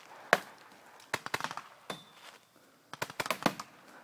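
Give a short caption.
Paintball marker firing in short rapid strings of sharp pops, about five strings separated by brief pauses.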